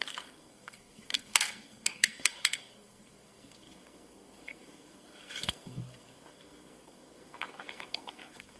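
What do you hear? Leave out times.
Hard plastic toy garbage truck and toy dumpster being handled: scattered clicks, knocks and rattles of plastic parts, in irregular clusters.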